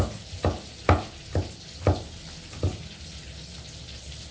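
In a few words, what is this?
knife chopping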